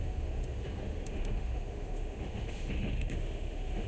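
Moving train's steady low rumble, with a couple of faint clicks.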